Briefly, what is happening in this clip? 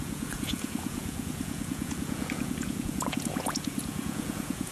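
Small drips and splashes of water in a shallow muddy puddle as a fish stirs in it, heard as a few short rising plinks, over a steady low rumble with a fast, even pulse.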